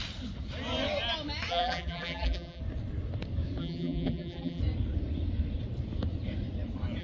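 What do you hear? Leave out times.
A pitched baseball popping into the catcher's leather mitt.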